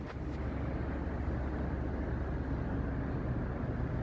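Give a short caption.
Steady low drone of a ship's engines and machinery, with even low hum lines and no break.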